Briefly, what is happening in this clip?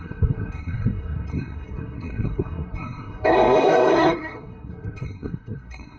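Diesel locomotive air horn sounding four blasts as a train approaches.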